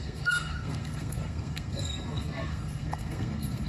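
A German Shepherd gives a single sharp, high yip about half a second in, over a steady low background rumble.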